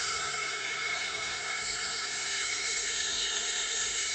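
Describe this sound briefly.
Small handheld hot-air gun running steadily, its fan motor giving a continuous whine as it blows hot air onto a tablet screen to soften the adhesive.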